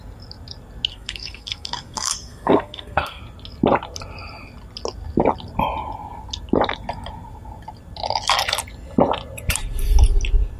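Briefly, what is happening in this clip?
Close-miked eating of steamed lobster: shells cracked and peeled apart by hand in scattered crisp crackles and clicks, with wet chewing in between.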